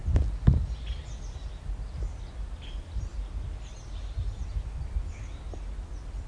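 Low rumble of wind on the microphone in an open field, with two short knocks near the start and faint, high bird chirps scattered over it.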